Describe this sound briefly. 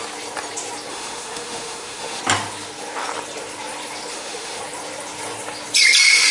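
Slime being squeezed out of a rubber balloon through its snipped neck into a dish of liquid.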